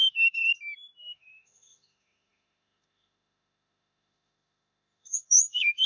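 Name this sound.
flycatcher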